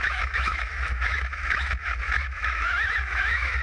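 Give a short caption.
Radio-controlled buggy driving at speed, its motor and drivetrain running steadily and loudly, heard from a camera mounted on the chassis.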